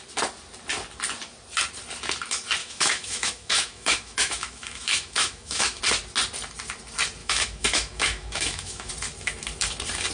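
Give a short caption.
A deck of cards being shuffled by hand.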